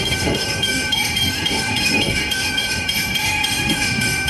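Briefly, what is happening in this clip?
Level crossing warning bells ringing steadily, over the low rumble of an approaching X'Trapolis electric suburban train.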